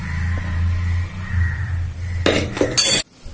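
Steel spoon clinking against a bowl a few times near the end, over a low steady hum.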